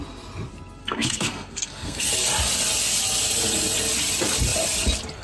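Sink faucet turned on, water running in a steady stream for about three seconds before it stops, with a few sharp knocks just before the flow starts and again near the end.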